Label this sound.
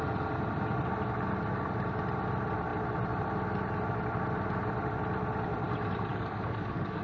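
boat engine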